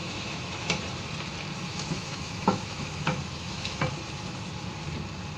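Chicken curry simmering and sizzling in a frying pan, stirred with a wooden spatula that knocks against the pan about six times.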